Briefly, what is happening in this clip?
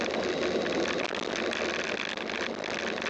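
Motorbike engine running steadily while riding, mixed with wind and road noise.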